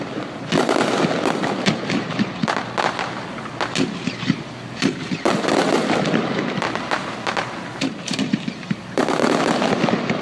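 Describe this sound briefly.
Fireworks display.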